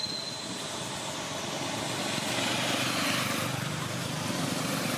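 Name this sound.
vehicle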